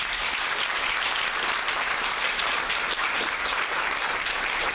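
Audience applauding: a steady, dense clatter of many hands clapping at once.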